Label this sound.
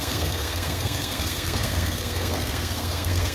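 bathtub filling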